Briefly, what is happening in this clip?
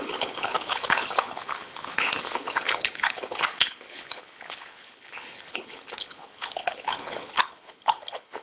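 Close-miked chewing of a mouthful of spaghetti in tomato sauce: a dense, irregular run of short wet clicks and smacks.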